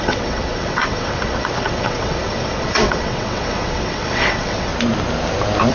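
A kitten kneading a plush stuffed toy, its claws catching in the fabric: faint scattered clicks and ticks, with one sharper click about two and a half seconds in.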